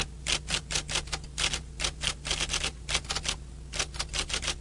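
Golf-ball typewriter terminal printing a line of computer output: its typeball strikes the paper in quick, uneven clicks, about six a second, with short pauses, over a steady low hum.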